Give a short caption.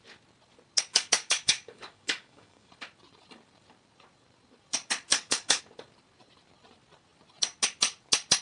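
Claw hammer tapping nails in a wooden seat board, in six quick bursts of five to seven light taps each.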